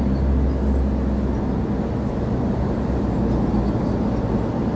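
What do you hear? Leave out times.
Road noise inside a moving car's cabin: a steady low rumble of tyres and engine.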